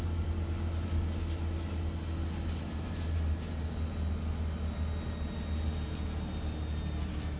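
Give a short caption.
Scania bus engine running while the bus is under way.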